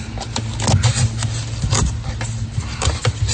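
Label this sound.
wiring harness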